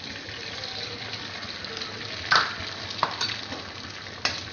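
An egg sizzling as it hits a hot flat tawa over frying prawn masala. A steady hiss runs under several sharp spattering pops, the loudest about two seconds in.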